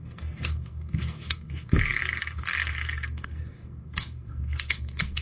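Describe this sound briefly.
Small metal clicks and handling knocks from a Ruger New Vaquero single-action revolver as its grip panels are fitted and the gun is handled.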